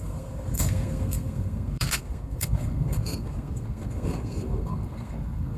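Metal screwdriver tip scraping and clicking against the terminal of a plastic rocker switch, working off the charred crust on it. A few sharp clicks stand out, one about a second in and two or three more just after two seconds, with softer ticks between.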